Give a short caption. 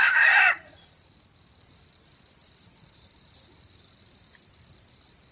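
Red junglefowl roosters crowing.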